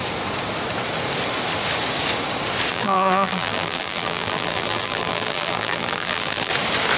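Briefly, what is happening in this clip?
Steady rushing background noise.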